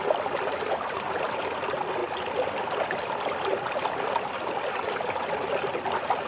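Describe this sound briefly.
River water flowing: a steady, even rush of moving water with no breaks or changes.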